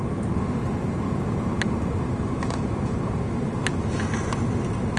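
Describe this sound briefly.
Steady low rumbling noise.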